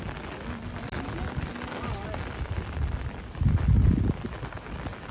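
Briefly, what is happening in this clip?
Heavy rain falling in a steady, dense hiss.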